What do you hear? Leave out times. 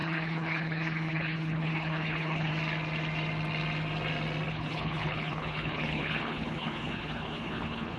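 Light single-engine propeller airplane flying low overhead: a steady piston engine and propeller drone.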